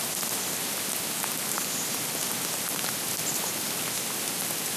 Redwood Forest After Rain, Humboldt County, California